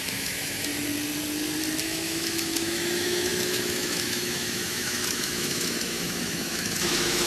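N-gauge model train (KATO JR Shikoku N2000 series) running on its track: the steady hum of its small electric motor, rising slowly in pitch, over a hiss of wheels on rails with faint ticks. The hiss grows a little louder about six and a half seconds in.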